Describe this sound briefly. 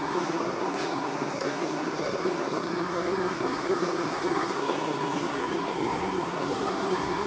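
A small engine running at a steady high pitch.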